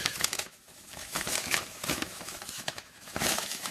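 Folded paper instruction sheet of a plastic model kit being unfolded and handled: dry crinkling and rustling in irregular crackles, with a brief lull about a second in and the loudest rustle near the end.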